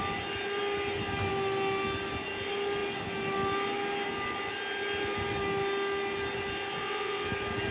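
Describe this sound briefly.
Vacuum cleaner running steadily, its motor giving a constant whine over a rushing hiss.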